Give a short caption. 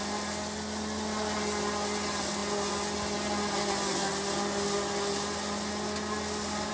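Fiat 666 diesel tractor engine running steadily under load, driving a Mengele maize forage harvester whose chopper and blower add a rushing hiss.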